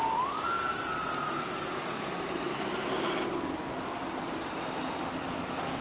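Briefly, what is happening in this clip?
Police motorcycle siren.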